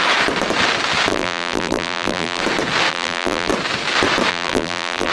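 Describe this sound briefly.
F2 consumer firework cakes firing in quick succession: a dense run of launch thumps and bangs, with crackling star bursts.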